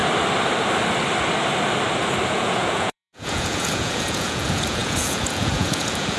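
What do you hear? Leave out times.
Steady wash of small waves on a sandy beach mixed with wind on the microphone.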